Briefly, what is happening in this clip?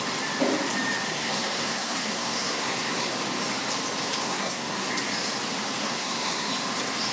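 Steady hiss of rain falling.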